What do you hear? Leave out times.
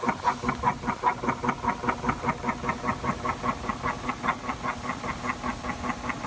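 Hurst motor of a 1984 Acoustic Research turntable running with the belt off.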